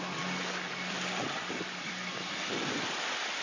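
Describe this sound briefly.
Wind rushing across the microphone over choppy water, with waves lapping.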